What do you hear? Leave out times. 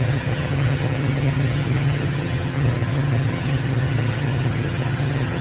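Steady low mechanical hum over an even hiss from a large aquarium's running equipment.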